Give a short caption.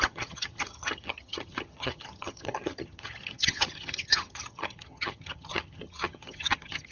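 A person chewing giant Japanese scallop meat, close to the microphone: a dense, steady run of small mouth clicks and smacks.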